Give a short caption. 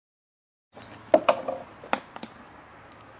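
Homemade PVC potato cannon firing.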